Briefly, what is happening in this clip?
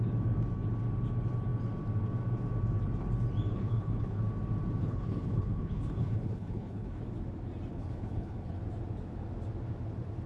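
Car ferry's diesel engines running with a steady low drone, mixed with wind and water noise.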